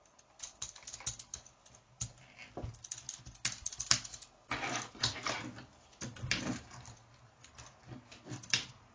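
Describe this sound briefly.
K'nex plastic rods and connectors clicking and snapping together as the pieces are fitted, with irregular small clicks and taps of plastic parts handled on a wooden table.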